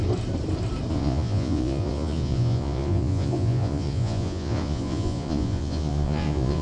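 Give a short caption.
Narrow-gauge steam locomotive on the move, heard from its footplate: a steady rumble and rattle of the engine and its wheels on the rails.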